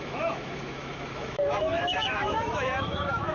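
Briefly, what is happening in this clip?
Diesel engine of an Escorts Digmax II backhoe loader running steadily while its bucket works at a shop's metal awning frame.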